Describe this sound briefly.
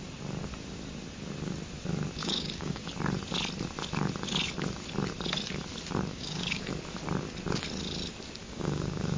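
Domestic cat purring noisily and steadily while it licks another cat's paw, with runs of short wet slurps from the licking over the purr.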